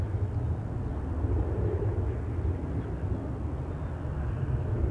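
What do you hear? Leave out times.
Boeing 737 jet engines at takeoff power during the takeoff roll: a deep rumble with a rushing roar above it, slowly fading as the jet rolls away and lifts off.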